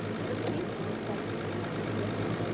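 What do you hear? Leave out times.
Motorboat engine idling steadily: an even low hum with no change in speed.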